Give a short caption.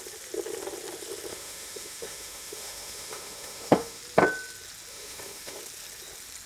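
Food sizzling and frying in a large paella pan as green beans are added and stirred in with a wooden spatula.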